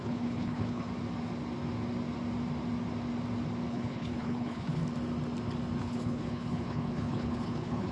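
Steady indoor background noise: an even hiss with a constant low hum, of the kind an air conditioner or fan makes.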